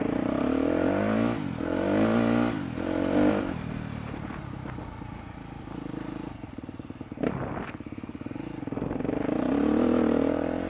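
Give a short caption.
Suzuki DR-Z250 single-cylinder four-stroke dirt bike engine revving up and easing off over and over as it is ridden along a trail, with a few sharp clattering knocks from the bike on the rough ground.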